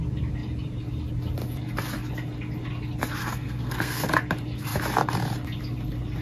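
Light scraping and rustling of a paperboard soap box handled and turned over in the hands: a few short scuffs starting about two seconds in, the strongest near the middle.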